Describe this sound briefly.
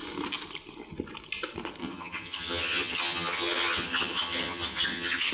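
Several people chewing and biting into crispy fried chicken and battered fried squid: crunching, wet smacking and meat being torn, with many small crackles and clicks.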